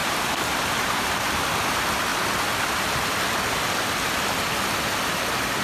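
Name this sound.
stream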